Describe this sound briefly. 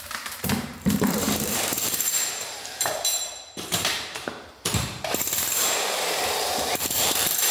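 Jackhammer chiselling out terracotta tiles and the concrete bed beneath them at the base of a fireplace.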